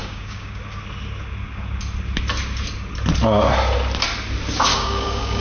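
A few light clicks from a motorcycle's handlebar controls being handled, over a steady low hum.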